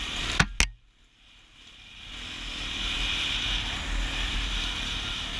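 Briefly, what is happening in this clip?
Kawasaki KFX400 ATV's single-cylinder engine running steadily as the quad rides along a dirt trail.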